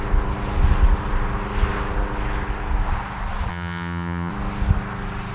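Interstate traffic noise: a rushing hiss of vehicles that swells and fades as they pass, with one engine droning steadily at an even pitch underneath.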